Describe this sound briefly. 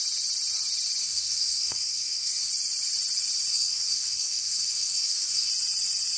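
Cicada singing close by: one loud, steady, high-pitched buzz that does not break.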